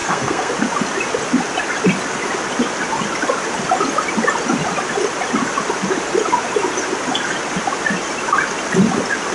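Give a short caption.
Mountain stream running over rocks in small cascades: a steady, fairly soft rush of water full of little gurgles and splashes.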